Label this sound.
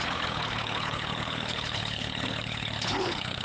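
tractor engine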